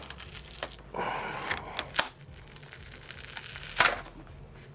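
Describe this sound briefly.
Light clicks and knocks of hands and tools on an electric unicycle's pedal and shell.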